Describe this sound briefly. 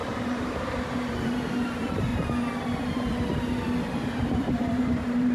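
NordWestBahn electric multiple unit's traction drive whining.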